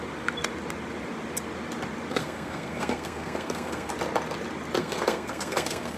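Scattered clicks and light knocks of small makeup items being handled and rummaged through, over a steady background hum.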